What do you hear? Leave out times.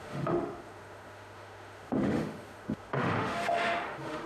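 Wood knocking on wood on a pine workbench: a run of light knocks.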